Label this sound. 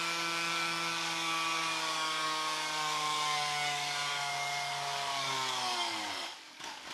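chainsaw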